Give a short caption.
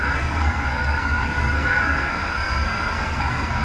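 Wind rushing over the camera's microphone during a descent under an open parachute: a steady low buffeting rumble with a thin high whistle that wavers slightly in pitch.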